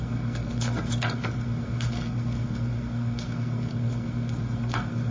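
Baseball trading cards being handled and flicked through one at a time: a scattering of short, light clicks and flicks as each card is slid off the stack, over a steady low hum.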